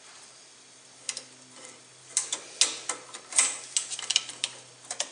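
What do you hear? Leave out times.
Irregular metallic clinking, tapping and scraping as the steel trigger parts of a 330 conibear trap and a hand tool are worked in a bench vise.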